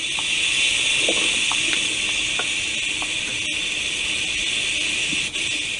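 A steady hiss that fades in and fades out again near the end.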